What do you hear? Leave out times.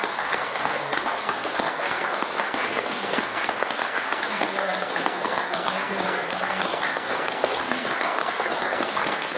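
An audience applauding, steady and sustained, with a few voices mixed in.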